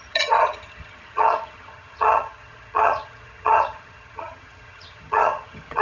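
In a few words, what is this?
dog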